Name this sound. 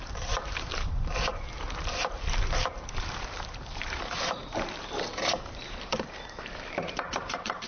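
knife chopping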